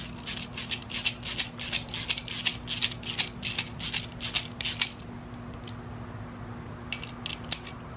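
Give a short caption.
Small socket ratchet clicking in quick runs of clicks with short pauses, as it turns nuts on the bolts of a stainless-steel grappling hook.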